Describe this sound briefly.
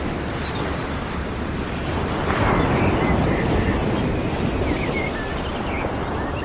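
Background outdoor ambience.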